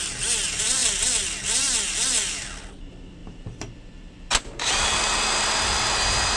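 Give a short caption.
2215 3200kv brushless motor driving a 3D-printed PLA mini outboard.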